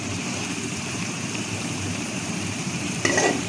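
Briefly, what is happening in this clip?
Ivy gourd slices sizzling and bubbling gently in their masala in an aluminium pan.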